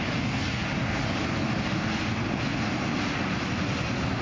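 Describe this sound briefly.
Jet aircraft engine running: a steady rush with a high turbine whine that slowly rises in pitch.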